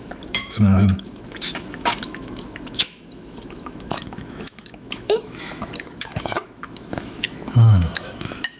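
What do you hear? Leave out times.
Metal straws and a metal spoon clinking and scraping against a glass bowl of jelly drink, with sipping through the straws. Three short low hums are heard in between.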